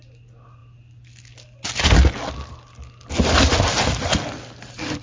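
Packing material crinkling and rustling inside a cardboard shipping box as the contents are handled. It comes in loud spells, the first starting sharply about two seconds in and a longer one about a second later.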